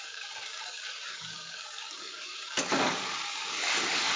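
Tomato-onion masala sizzling steadily in hot oil in a metal kadai. Nearly three seconds in, a metal spatula starts stirring the freshly added ground spices through it, with louder scraping strokes against the pan and the frying growing louder.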